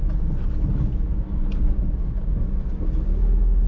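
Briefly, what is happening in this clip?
Minivan engine running and road rumble heard from inside the cabin as the van pulls away onto the highway, with a few small clicks.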